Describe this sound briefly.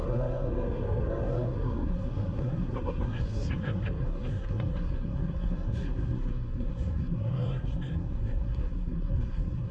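BMW M2 Competition's twin-turbo straight-six pulling in fifth gear, heard from inside the cabin.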